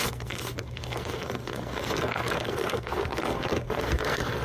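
A brown paper mailer envelope being torn open and crinkled by hand: irregular paper rustling with a few sharper crackles, the loudest about three and a half seconds in.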